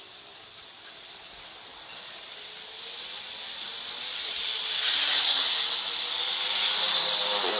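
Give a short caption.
Street noise from a bike-mounted action camera, sped up threefold.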